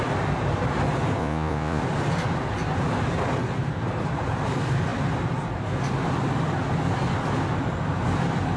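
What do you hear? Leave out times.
Electric train running, heard from inside the front of the car: a steady low rumble of wheels on rails.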